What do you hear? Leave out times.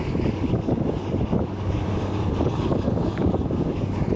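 Bus running at a steady pace: a continuous low rumble of engine and road noise with a few brief clicks.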